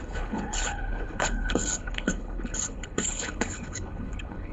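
Close-up eating sounds of instant noodles: wet slurping and lip-smacking in short bursts. A couple of sharp clicks from the steel fork on the steel tray come in, the loudest about one and a half seconds in.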